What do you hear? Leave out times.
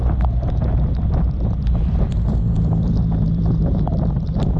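Motorcycle engine running at a steady highway cruise under heavy wind rush, muffled through a sealed action-camera case. Many sharp ticks are scattered throughout: rain striking the camera case.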